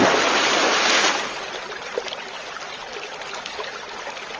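Water running over a low concrete weir and trickling in a shallow pool, louder for the first second and a half, then quieter with small gurgles and splashes.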